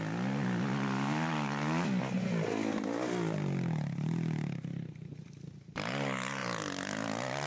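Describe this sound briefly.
Dirt bike engine revving hard and shifting through the gears as it rides a lap, its pitch climbing and dropping again and again.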